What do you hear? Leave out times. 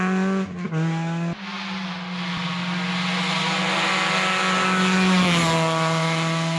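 Rally car engines at high revs on a tarmac stage, held flat out with gear changes and the pitch dropping and climbing again as a car brakes for a bend and powers away. Several car passes follow one another with abrupt cuts between them.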